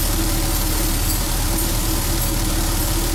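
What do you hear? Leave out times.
Mr. Deburr vibratory tumbler running, ceramic triangle media churning and rattling around titanium knife handles and blades over a steady motor hum.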